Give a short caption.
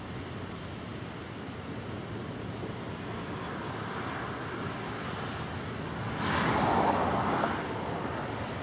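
Diesel freight locomotives hauling a loaded coal train, a steady rumble that slowly grows louder as the train approaches.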